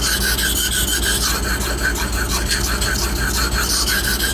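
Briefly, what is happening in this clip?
Bark River Bravo EDC knife blade of 154CM steel drawn lightly back and forth across a whetstone, a continuous run of scraping strokes working the apex of the edge.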